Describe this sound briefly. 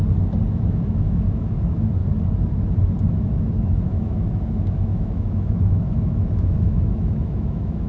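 Car pulling away from a standstill.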